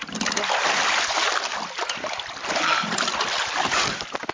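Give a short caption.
River water splashing and sloshing close to the microphone as a swimmer dunks into cold water, mixed with wordless vocal sounds from the swimmer.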